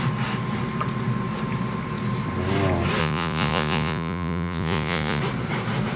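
Silicone spatula stirring and scraping through a cream sauce with peas and prawns in a stainless steel pan, a run of repeated rubbing strokes.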